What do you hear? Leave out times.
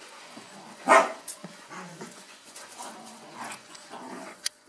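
Dogs playing rough.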